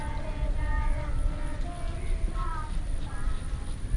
anoops island - karela, india - anoops island